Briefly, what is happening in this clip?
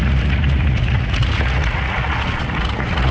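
Wind rushing over the microphone and tyres rolling on a rough path as an e-bike is ridden along, with scattered knocks and rattles from bumps.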